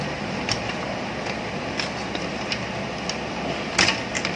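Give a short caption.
Cable connectors and wiring being handled and plugged in by hand: a scatter of small plastic clicks and taps.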